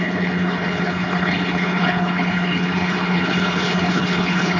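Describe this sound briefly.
Vredo VT3306 self-propelled slurry injector working the field, engine and machinery running.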